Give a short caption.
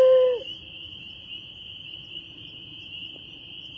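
Hoot flute, an owl-hoot locator call used to make roosting turkeys gobble, blown in two pairs of short hoots.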